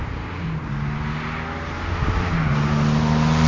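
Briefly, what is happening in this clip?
Suzuki SV650 V-twin with a MIVV Oval aftermarket exhaust, accelerating hard through the gears and passing close by in separate drive-bys. The pitch climbs with each gear and drops as the bike goes past.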